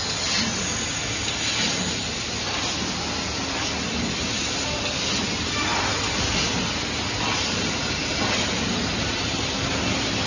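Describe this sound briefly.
Steady hiss and hum of running factory machinery, including a CNC tube laser cutter at work.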